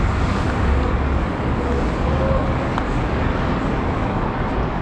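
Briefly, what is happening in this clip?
Steady outdoor city background noise, a low traffic rumble with no distinct event, and a few faint clicks.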